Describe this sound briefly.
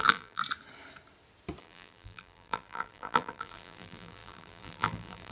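Screwdriver working the small screws of a metal cover plate: a scatter of light clicks, taps and scrapes of steel on metal at uneven intervals.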